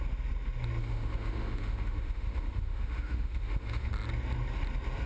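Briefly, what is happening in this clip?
Autocross car's engine heard from inside the cabin under racing, loud and continuous, its pitch rising and falling as the driver accelerates and lifts off.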